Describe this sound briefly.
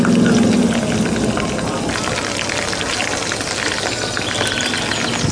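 Battered chicken wings deep-frying in hot oil in a pan: a steady bubbling sizzle with dense fine crackles.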